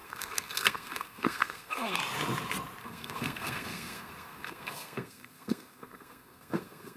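Rustling and scattered knocks and clicks of sleeping bags and gear being handled in a truck bed, with a short voice-like sound about one and a half seconds in.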